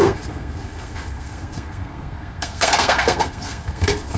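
Cardboard box and packing being handled while it is opened: a short knock just after the start, a quiet stretch, then a flurry of rustles and clicks about three seconds in and another click near the end.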